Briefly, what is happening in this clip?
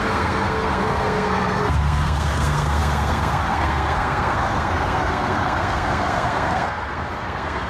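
Highway traffic with heavy diesel trucks passing over steady tyre and road noise.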